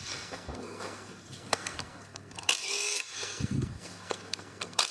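Cordless impact wrench working the cover bolts of a rear differential, running in a short whining burst about three seconds in, with sharp metallic clicks and clinks of the tool and bolts around it.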